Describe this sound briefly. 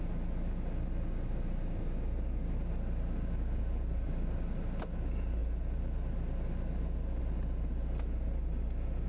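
Steady deep rumble of a car's engine, heard inside the cabin through a dashboard-mounted camera.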